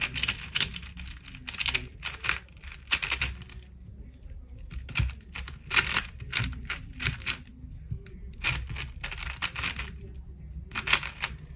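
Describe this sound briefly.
A plastic 4x4 speedcube being turned fast during a solve: quick runs of clicking, rasping layer turns in bursts, with short pauses between them.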